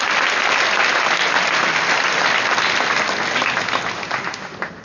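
Audience applauding in a theatre; the clapping thins out and dies away near the end.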